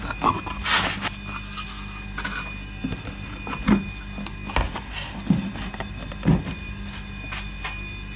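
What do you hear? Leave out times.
A wooden lens board carrying a large Carl Zeiss Jena Tessar lens being handled on a wooden workbench and against the camera front. The result is a series of scattered light knocks and handling noises, about seven in all.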